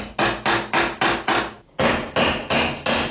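Freshly restored steel axe striking a wooden chopping block in a rapid series of sharp blows, about four a second, each with a short metallic ring, with a brief pause about one and a half seconds in.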